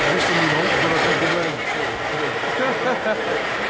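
Several people talking in the background over a steady street noise, with a laugh near the end.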